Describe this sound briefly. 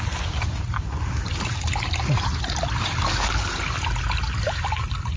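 Water trickling and splashing as a woven bamboo scoop basket is lifted out of shallow paddy water and drains through its weave.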